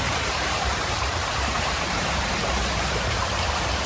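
Steady rushing of a swollen, muddy creek carrying typhoon floodwater.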